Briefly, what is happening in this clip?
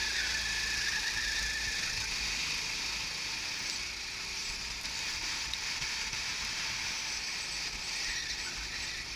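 Onboard sound of a go-kart lapping at speed: engine and wind noise on the kart-mounted camera.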